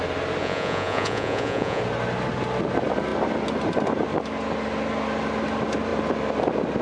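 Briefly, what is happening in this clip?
Caterpillar 345CL excavator's diesel engine and hydraulics running steadily, heard from inside the cab. The engine pitch shifts as the machine works.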